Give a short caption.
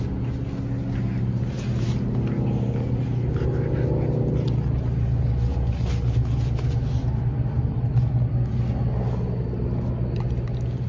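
Husky-type dog making a continuous low rumbling growl while chewing a plush toy, a play rumble likened to a cat's purr.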